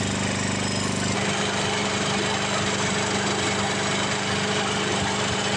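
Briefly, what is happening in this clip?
J.P. Sauer WP151L air-cooled marine air compressor running steadily, its pistons compressing air.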